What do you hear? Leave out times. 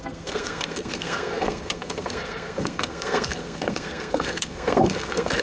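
Footsteps on a wooden boardwalk.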